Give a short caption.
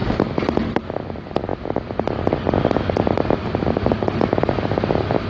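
A moving vehicle heard from inside: a steady engine hum with a dense, rapid crackling rattle running through it.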